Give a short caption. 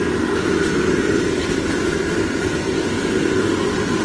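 Built-in "tornado" blower fan of an airblown inflatable running steadily, a continuous whir of air with a faint high tone over it. It is working against the back-pressure of the fully inflated figure, which the owner says makes the fan sound high-pitched.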